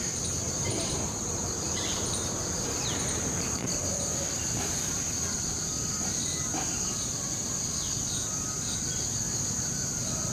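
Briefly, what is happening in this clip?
Steady high-pitched drone of insects.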